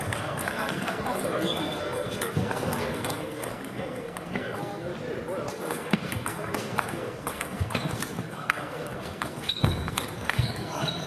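Table tennis balls clicking sharply off bats and tables, in irregular runs of rally strokes, from this and neighbouring tables in a hall. Background chatter of voices runs underneath.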